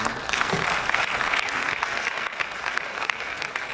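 Audience applauding, the clapping thickening within the first second and then holding steady, greeting a felicitation on stage.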